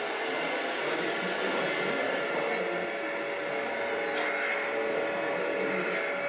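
Radio-controlled scale Mercedes-Benz Arocs three-axle tipper truck driving up a dirt slope under a load of soil, its electric drive and gearbox running with a steady whine.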